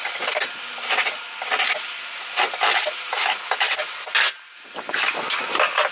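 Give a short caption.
Rasp and file scraping along a wooden axe handle.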